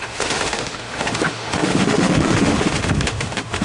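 Fantail doves flapping their wings close by: a flurry of wingbeats with sharp claps and clicks, heaviest from about one and a half seconds in.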